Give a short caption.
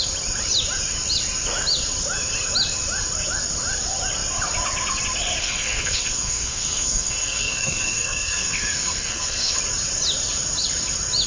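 Steady rain falling on leaves and a plastic basin.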